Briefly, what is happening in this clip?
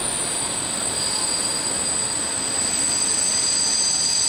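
Railway wheels squealing in a large station hall: a steady high-pitched metallic squeal in two tones over a loud rushing noise. It grows a little louder.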